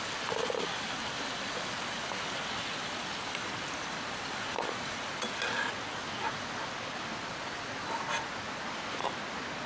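Potato chunks sizzling in hot mustard oil in a steel frying pan, with a steady hiss throughout. A metal spatula scrapes and clacks against the pan several times as the pieces are lifted out.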